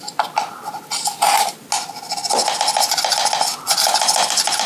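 A measuring spoon scraping and clicking against the inside and rim of a metal baking powder tin as a teaspoon is scooped and levelled. A few separate clicks come first, then a fast run of scraping clicks through the second half.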